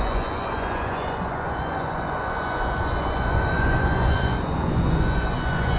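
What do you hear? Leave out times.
Small electric motor and propeller of an OMP S720 RC sport plane whining steadily as it flies low past, over a constant rumble of wind on the microphone.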